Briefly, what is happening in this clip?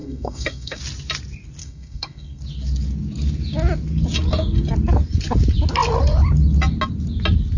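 Hens clucking in short, scattered calls while they feed, over many quick clicks of beaks pecking at a plastic tray.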